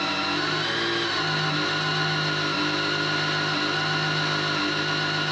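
Electric drill running steadily at low speed, turning a rebuilt Volvo Penta 3.0 (GM 181) four-cylinder's oil pump through a priming tool to push oil pressure through the engine before first start. Its pitch drops slightly about a second in.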